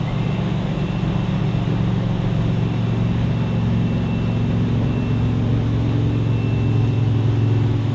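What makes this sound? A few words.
motor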